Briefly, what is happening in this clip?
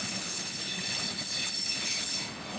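Freight train cars rolling past, the wheels squealing in several high tones over the rumble on the rails.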